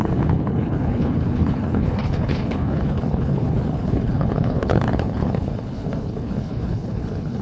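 Falcon 9 rocket's nine Merlin 1D first-stage engines heard from the ground during ascent as a loud, steady, low rumble.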